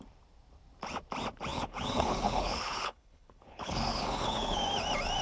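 DeWalt cordless drill boring down through a wooden wall top plate with a long drill bit: a few short trigger pulls, a steady run, a brief stop, then a longer run whose motor whine wavers and dips as the bit loads up in the wood.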